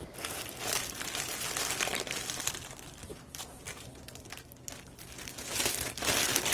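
Crinkling and rustling of the wrapping on a packet of mint as it is handled and tugged at, in uneven bursts, loudest about half a second in and again near the end.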